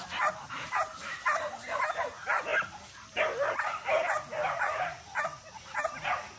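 Young hunting dogs yelping and barking in quick, overlapping short calls, several a second.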